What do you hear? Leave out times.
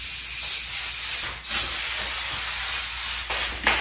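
Hand trigger spray bottle squirting cleaner onto a glass shower door: a few single squirts.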